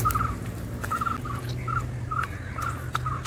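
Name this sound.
bird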